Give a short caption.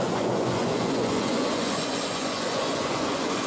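Train rolling past close by.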